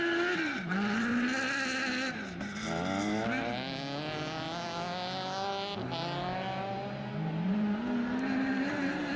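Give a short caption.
Off-road race car engines revving hard on a dirt slalom course, their pitch climbing and dropping as the cars accelerate, shift and lift off through the turns.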